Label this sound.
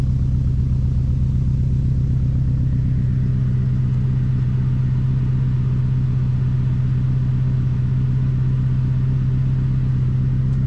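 car engine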